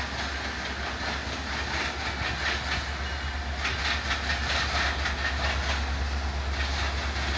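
Florida East Coast Railway diesel freight locomotive approaching: a low engine rumble that slowly grows louder, with wheels clicking over the rail joints from about two seconds in.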